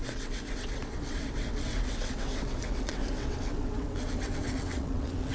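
Small ink blending tool rubbed over paper in short, repeated strokes, working Distress ink onto the page: a soft, scratchy rubbing.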